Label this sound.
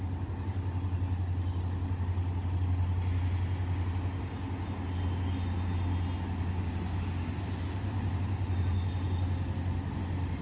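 diesel locomotive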